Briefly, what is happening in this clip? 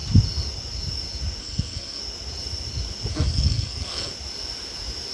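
Night insects trilling steadily in a high, evenly pulsing tone.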